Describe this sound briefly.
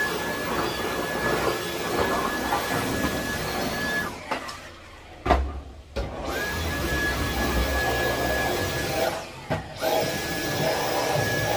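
Cordless stick vacuum cleaner running with a steady high whine over a rushing hiss, switched off and on several times.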